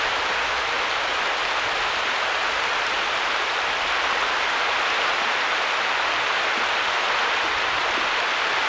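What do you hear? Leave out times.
Shallow, stony mountain river running under a footbridge.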